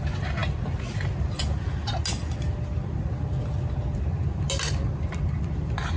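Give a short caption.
Cutlery clinking and scraping on plates during a meal: scattered light clicks.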